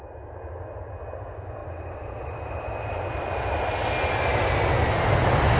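Jet engine sound, a steady rumble and rushing noise that builds in loudness throughout, with a faint high whine on top, like a turbofan spooling up.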